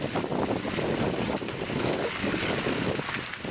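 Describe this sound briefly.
Steady rushing noise of a large barn fire being hosed down with water jets, with irregular crackling and wind buffeting the microphone.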